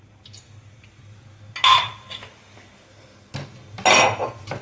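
Metal kitchenware clanking twice, about two seconds in and again about four seconds in, the first clank ringing briefly; a lighter knock comes just before the second.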